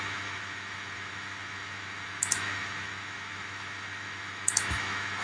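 A few faint computer mouse clicks, in small groups near the start, about two seconds in and near the end, over a low steady room hum.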